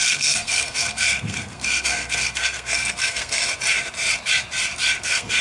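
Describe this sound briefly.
Fine-grit emery cloth rubbed by hand inside a steel collet bore in quick, continuous back-and-forth scratchy strokes, sanding away buildup on its low side to cut the collet's run-out.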